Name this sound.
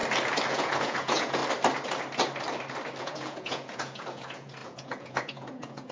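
applause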